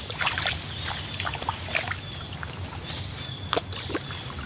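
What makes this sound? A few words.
insect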